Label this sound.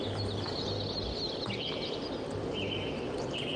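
birds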